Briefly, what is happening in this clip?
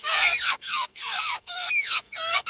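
Nestling birds begging in the nest: a dense, rapid stream of short, high squeaky chattering calls with only brief pauses.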